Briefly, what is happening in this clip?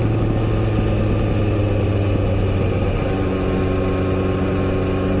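Kawasaki Z900RS inline-four engine heard from the rider's seat while under way.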